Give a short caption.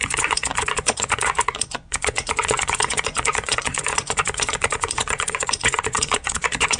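Fast, continuous touch-typing on a 60% keyboard with Gateron Optical Blue clicky switches: a dense clatter of key clicks.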